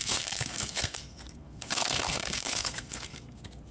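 Plastic wrapper of a Panini Prizm basketball card pack being torn open and crinkled, in two bursts: one through the first second and another about two seconds in, after which it stops.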